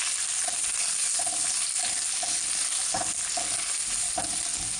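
Onion, banana chilli and curry leaves sautéing in hot oil in a non-stick pan: a steady sizzle, with the utensil scraping through the pieces about two or three strokes a second as they are stirred.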